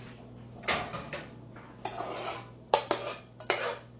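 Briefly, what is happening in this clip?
A utensil scraping and knocking against a cooking pot as cheese-sauced spaghetti is scraped out onto a plate.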